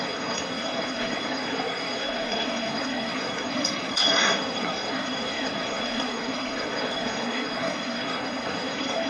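Mushroom and kale sauce simmering in a pan on an induction burner, a steady low sizzle. About halfway through, one sharp clink with a short ring, as a metal fork is set down on a ceramic plate.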